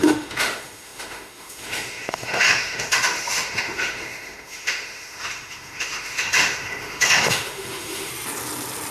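Wooden spoon stirring chopped onions as they fry in oil and butter in a metal pot: several separate knocks and scrapes of the spoon against the pot, over a faint sizzle.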